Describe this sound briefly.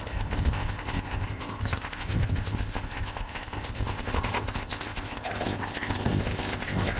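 A mountain bike ridden fast down a rough trail: wind buffeting the microphone, tyres running over the dirt and rock, and the bike rattling and knocking over bumps.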